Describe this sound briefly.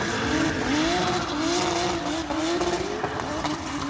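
Drift cars' engines revving hard, their pitch climbing and dropping over and over as the cars are held sideways, with tyres squealing and skidding as they slide.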